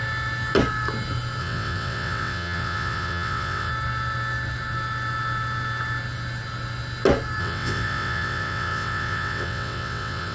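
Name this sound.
spot welder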